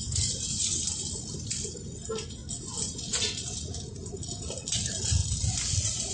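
Fish grilling on a metal grate over charcoal, with scattered crackles and clicks over a faint hiss and a low rumble; one sharper click comes about four and a half seconds in.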